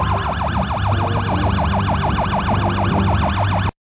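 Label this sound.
siren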